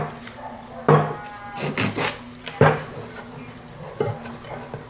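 Hands rubbing and pressing tape onto the bottom of an upturned small metal pot, with three sharp knocks of the pot, each ringing briefly, and a rubbing scrape between them.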